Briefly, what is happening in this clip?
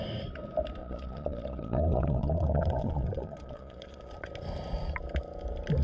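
Scuba diver breathing underwater through a regulator.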